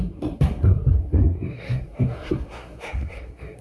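A child's quick footsteps running across a wooden floor: a string of light, uneven thumps, strongest in the first second or so and then fading.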